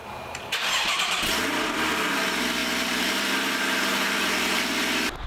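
A car engine starting, with a sudden jump to full loudness about half a second in, then running loudly and steadily. It cuts off abruptly shortly before the end.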